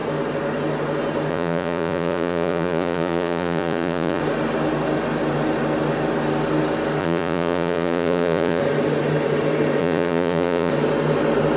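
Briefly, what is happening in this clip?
Electric go-kart's twin brushless motors running at a steady speed.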